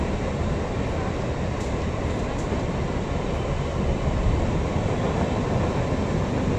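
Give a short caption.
Passenger express coaches running past at speed on the adjacent track, a steady rumble and rattle of wheels on rails.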